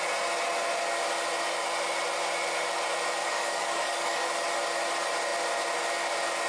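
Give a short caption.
Small electric transfer pump running steadily, circulating propylene glycol antifreeze from a bucket through a boiler's heating zone to purge the air out of it.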